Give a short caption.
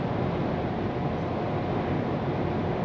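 Steady running noise of a Scania P410 truck heard inside the cab: engine drone mixed with tyre and road rumble, unchanging, with a faint steady hum.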